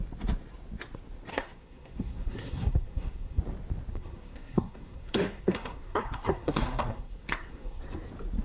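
Metal parts being handled by hand in a car's engine bay: irregular clinks, knocks and rubbing, with a quick run of sharp clicks in the second half.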